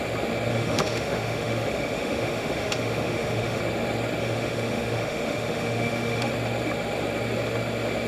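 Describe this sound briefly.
1971 Evinrude 6 HP two-stroke outboard motor running steadily at cruising speed, pushing a jon boat along, a constant drone.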